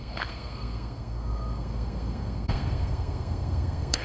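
Truck engine idling: a steady low rumble that grows slowly louder, with a faint click about two and a half seconds in.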